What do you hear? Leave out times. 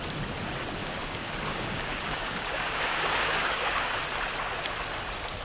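Wood campfire crackling: a steady hiss with scattered sharp pops.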